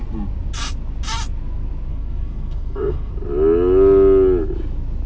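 Steady low road rumble inside a moving car, with two short hisses about half a second in and one drawn-out voiced call, held for about a second, a little before the end.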